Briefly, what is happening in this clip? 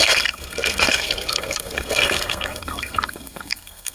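Water sloshing, gurgling and splashing around a jet ski's hull and a half-submerged camera as the lens dips in and out of the water, with loud sudden splashes several times.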